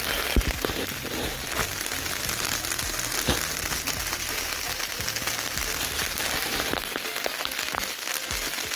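Steady light rain falling, with scattered sharp taps and clicks and a quick run of them near the end.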